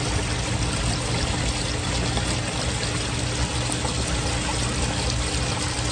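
Garden pond waterfall: water pouring steadily into the pond.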